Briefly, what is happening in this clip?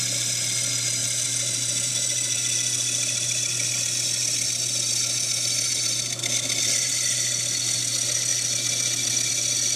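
Gryphon C-40 water-cooled diamond bandsaw cutting a glass bottle as the bottle is turned slowly against the blade: a steady motor hum under a high grinding whine.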